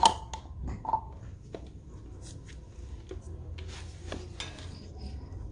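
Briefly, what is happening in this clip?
Hand-handling noise at a bicycle tyre valve: a rag wiping sealant off the valve and a plastic syringe being fitted to the valve stem, with scattered small clicks, taps and rubbing.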